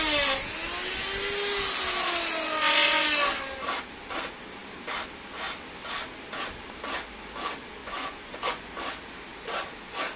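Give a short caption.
Handheld rotary tool with a cutting disc cutting through a tinted plastic motorcycle windshield.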